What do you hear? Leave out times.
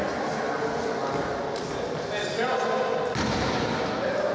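Players' voices echoing in a large gymnasium, with a basketball bouncing a few times on the hardwood court.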